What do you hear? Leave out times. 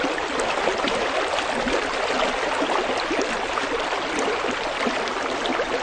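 Running water: a steady rush and babble of flowing, splashing water, with a fine crackle of small splashes throughout.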